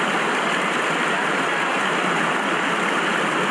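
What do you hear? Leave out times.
A shallow rocky mountain stream rushing steadily over rocks.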